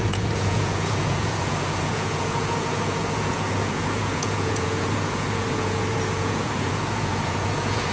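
Car air-conditioning blower running steadily inside the cabin, with a constant low hum beneath it. The system is blowing cold air, reading around 32 degrees at the vents, a sign that the AC is working properly.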